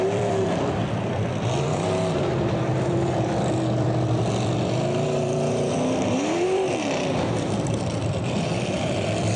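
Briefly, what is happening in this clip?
Big lifted mud truck's engine revving up and down several times as it drives through mud on oversized tractor tires.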